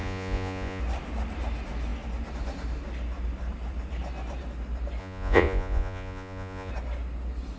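Paintbrush scrubbing paint onto canvas, a faint scratchy rubbing, with one sharp click a little past halfway.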